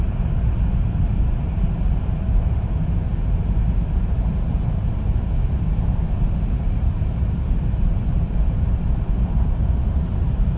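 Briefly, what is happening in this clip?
Steady deep rumble and rushing noise of a Shinkansen train running at speed through the Seikan Tunnel, heard inside the passenger cabin.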